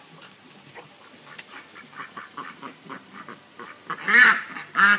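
Poultry calling: soft, quick clucking chatter, then two loud calls that rise and fall in pitch, under a second apart near the end.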